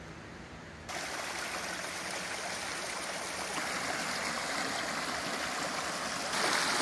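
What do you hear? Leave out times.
Small rocky brook rushing and splashing over stones.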